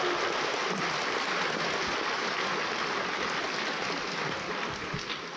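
A large hall audience applauding, a dense patter of many hands that slowly dies down near the end.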